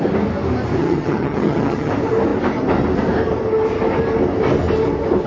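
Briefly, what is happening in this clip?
Sanyo Electric Railway 6000 series electric train running at speed, heard from inside a trailer car: a steady rumble of wheels on rail with clacks over the rail joints and a steady hum.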